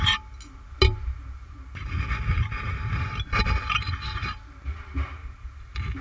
Around Alexanderplatz. China Imbiss - Because i was hungry..
Because i was hungry..
Berlin.., 5 February 2010, 00:14